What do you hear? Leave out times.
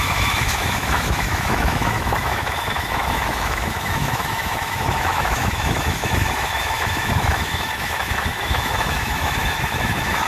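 Motor vehicle engine running steadily on the move: a continuous low rumble with a faint steady whine above it.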